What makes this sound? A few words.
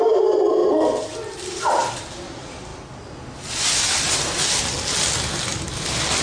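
dog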